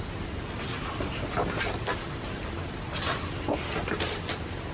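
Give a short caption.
Pages of a large hardcover photobook being turned by hand, several times: short paper swishes and rustles with small sharp clicks and crackles.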